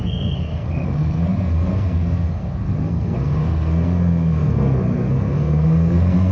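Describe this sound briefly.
Classic racing car engines revving as they pull away and drive past, the pitch climbing and dropping again and again as they run up through the gears.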